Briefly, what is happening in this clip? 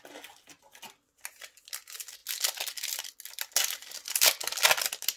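Foil trading-card booster pack wrapper being torn open and crinkled by hand.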